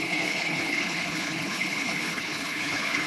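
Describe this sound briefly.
Electric walk-behind floor grinder running steadily, its grinding head working dry over a concrete floor.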